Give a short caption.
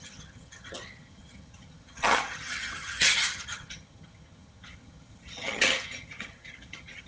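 Toy cars and a plastic ramp knocking and clattering as a child handles them.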